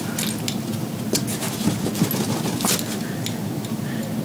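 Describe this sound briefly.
A few short taps and scratches on a cardboard box.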